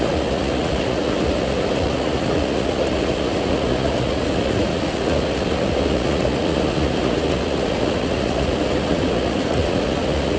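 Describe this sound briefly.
Steady rushing of a rocky jungle stream tumbling over a small cascade, a loud even roar of white water.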